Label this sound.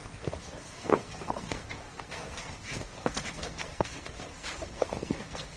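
footsteps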